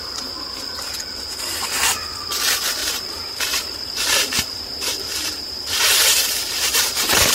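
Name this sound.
plastic bag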